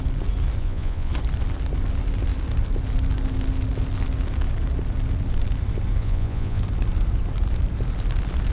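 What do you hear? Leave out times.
Rain on a wet city street, with many small drops ticking close to the microphone over a constant low rumble.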